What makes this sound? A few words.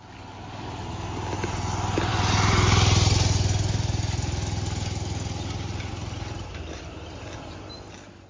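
motorcycle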